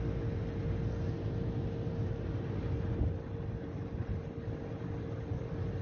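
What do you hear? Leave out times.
Brazing torch flame burning steadily against a brass fitting on a copper refrigerant line, a continuous hiss with a low rumble and a steady hum underneath.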